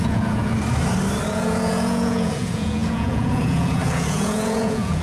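Rock-crawling truck's engine revving hard as it climbs over boulders, the pitch rising and falling several times as the throttle is worked.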